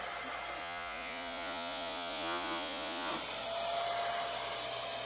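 Queen Made corded handheld vacuum cleaner running steadily with a high motor whine, its floor nozzle pushed over a shaggy carpet.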